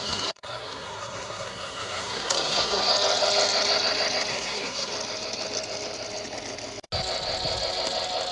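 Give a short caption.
Toy Polar Express train set's electric motor and gears whirring steadily as the locomotive runs along its plastic track, with a fast rhythmic clatter.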